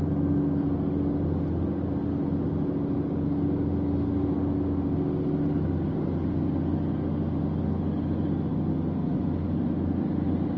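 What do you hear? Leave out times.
Ships' diesel engines running with a steady low rumble and hum as a harbour tug pushes a large patrol ship in to its berth.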